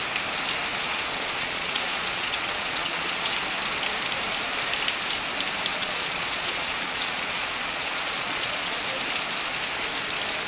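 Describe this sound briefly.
Heavy rain falling steadily on corrugated metal roofing and sheet fences, with a dense patter of drops and runoff pouring off the roof edge.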